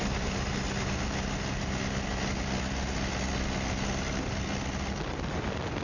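Aircraft engine drone with a rushing noise, heard from the aircraft the footage is shot from: a steady low hum that drops away about five seconds in.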